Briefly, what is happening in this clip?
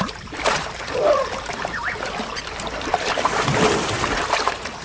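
Water splashing and sloshing in irregular bursts as hippos move about in a river, with a few short animal calls mixed in.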